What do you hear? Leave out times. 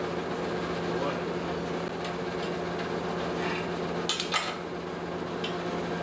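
Metal clanking on a steel welding table as hot steel plates are set down and a heavy angle iron is laid over them and clamped with locking C-clamps.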